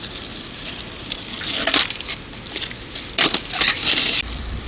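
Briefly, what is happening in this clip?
Skateboard wheels rolling on asphalt with a steady hiss, and the board clacking down sharply a few times as freestyle tricks land and the board is flipped. It opens with a short sound that falls in pitch.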